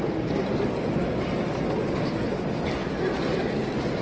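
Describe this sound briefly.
Live steam garden-scale model locomotive running along the track with its coaches, amid the steady chatter of an exhibition hall crowd.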